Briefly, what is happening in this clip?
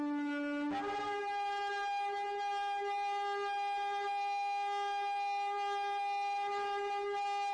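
A long blast on a horn.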